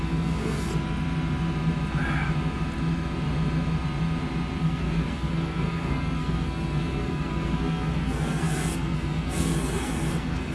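A person slurping ramen noodles and sipping soup from a spoon: a short sip about a second in, then several short slurps in the last few seconds, over a steady low machine hum.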